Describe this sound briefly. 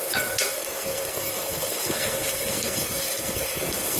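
Salmon steaks sizzling on hot grill grates over open flame, with a steady hum underneath.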